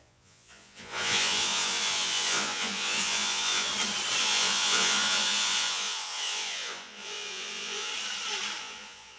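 Corded drill with a paddle mixer churning mortar in a plastic bucket. The motor starts about a second in, runs with a wavering whine, drops a little in the last few seconds and then stops.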